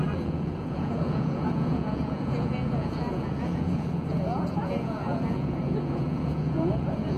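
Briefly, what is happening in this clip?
Mercedes-Benz OC500LE city bus with an OM936LA six-cylinder diesel, its engine and drivetrain droning steadily as heard inside the passenger cabin while the bus drives, with indistinct passenger voices over it.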